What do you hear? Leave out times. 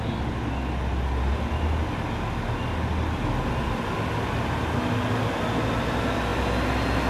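KiHa 47 diesel railcar's engines working under load as the two-car train pulls away and accelerates past, a whine climbing slowly in pitch as it gathers speed.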